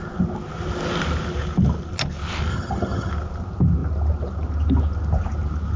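Small fishing boat sitting quietly on the water: a steady low rumble and a faint steady hum, with a few soft knocks and one sharp click a little past two seconds in.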